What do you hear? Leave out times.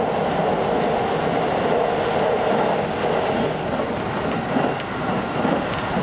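Inside a 373 series electric train running at speed through a tunnel: a loud, steady noise of wheels on rail and rushing air.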